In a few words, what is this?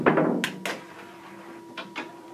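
billiard ball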